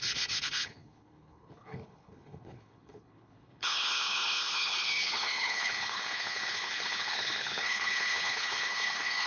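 Sanding block rubbed in quick strokes over a cast-iron scraper plane body, stopping about a second in. About four seconds in, a belt sander starts and runs steadily while a steel part of the plane is ground against its belt; its whine dips slightly in pitch over the next two seconds and then holds.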